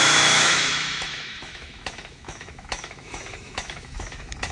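Hangar maintenance noise: a loud hiss with a steady high whine that dies away over the first second and a half, then scattered sharp metallic knocks and taps that echo in the big hall.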